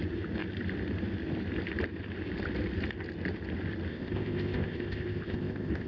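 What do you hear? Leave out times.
Mountain bike tyres rumbling steadily over a dirt road, with wind noise on the microphone and small rattles from the bike.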